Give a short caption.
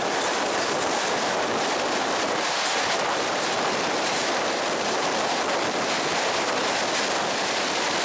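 Train running along the track: a steady, even noise of wheels on rail that keeps up without a break.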